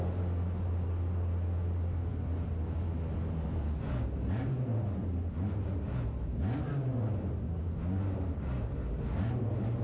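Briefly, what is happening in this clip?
1-litre stock car engine heard from inside the cockpit, running steadily at low revs.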